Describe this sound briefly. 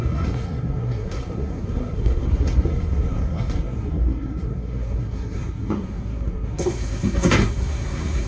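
MAN Lion's City A40 GL articulated city bus under way, heard from inside the passenger cabin: steady low rumble of its engine and driveline with road noise and a few short knocks and rattles.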